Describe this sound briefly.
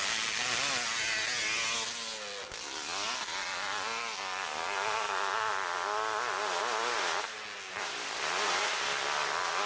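Hillclimb motorcycle's engine revving hard under full load up a steep dirt hill, its pitch rising and falling over and over, with a few brief dips in level.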